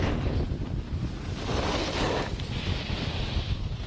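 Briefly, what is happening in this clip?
Wind rushing and buffeting over an action camera's microphone during a downhill snowboard run, a steady loud rumble.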